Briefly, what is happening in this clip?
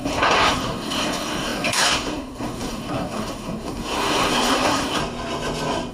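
Expanded-metal grill grate being shifted on its round steel frame on a metal workbench.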